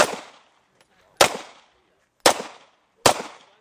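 Semi-automatic pistol fired five times, roughly a second apart, each shot a sharp crack that dies away quickly with a short echo.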